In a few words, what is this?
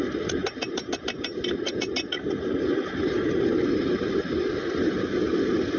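hammer and anvil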